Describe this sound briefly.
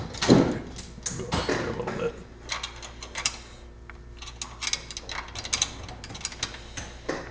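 Small open-end wrench clicking and scraping on the steel nut and lever as the nut is tightened, with locking pliers gripping the lever.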